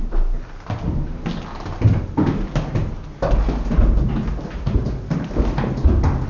soft steps down the wooden stairs, passers-by, keys, quiet words ...